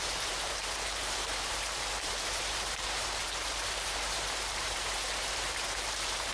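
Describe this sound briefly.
Steady hiss of falling, splashing water, like heavy rain or a waterfall, with scattered sharper drip-like ticks.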